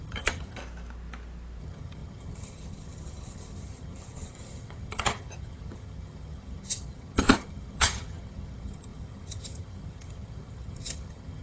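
Stained glass being cut by hand, faint: the scratchy hiss of a glass cutter scoring the sheet for a couple of seconds, then a sharp snap as the glass breaks along the score. A few light clicks of glass and tools on the work table follow, over a low steady hum.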